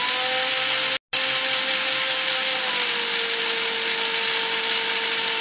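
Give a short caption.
Electric mixer grinder running at speed, blending curd, sugar, ice and water into lassi.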